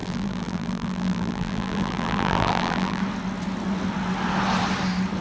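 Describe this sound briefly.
Wind buffeting a bike-mounted action camera's microphone while cycling, over a steady low hum, with motor traffic passing on the road alongside.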